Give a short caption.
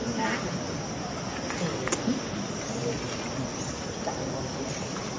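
Steady high-pitched drone of insects.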